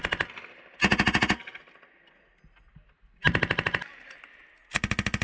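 M249 light machine gun firing 5.56 mm rounds from its bipod in short, rapid bursts: four bursts of about half a second each, one to two and a half seconds apart. The last burst runs on to the end.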